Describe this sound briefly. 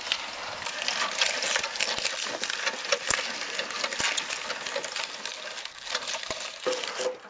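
Hand-cranked fruit crusher's toothed rollers crunching apple quarters as the handle is turned: a dense, irregular run of crunches and clicks.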